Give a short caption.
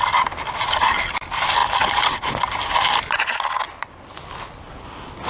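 A small hand digging tool scraping and chopping into forest soil among dry leaves, in two spells of scratchy scraping with a few sharp knocks.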